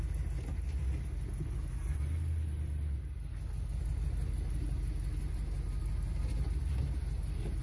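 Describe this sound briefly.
The engine of a camper van, with its engine cover open in the cab and the air cleaner exposed, running with a steady heavy low rumble.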